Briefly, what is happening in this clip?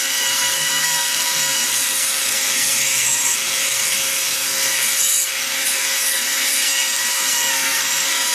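Electric die grinder with a carving bit, running at a steady high whine as it grinds into wood.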